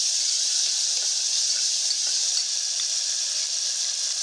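Onions and ginger-garlic paste sizzling in hot oil in an aluminium pressure cooker as they are stirred with a steel spoon: a steady hiss with a few faint ticks.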